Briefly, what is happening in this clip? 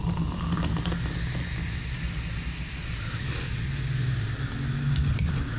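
Watermelon soda poured from a can into a glass jar, a steady fizzing, splashing fill.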